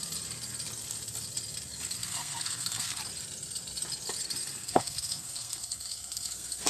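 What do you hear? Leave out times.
Firewood burning in a clay wood-fired stove.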